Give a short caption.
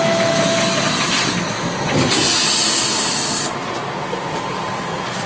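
Interior of a suspended monorail car standing at a station: a steady low hum of the car.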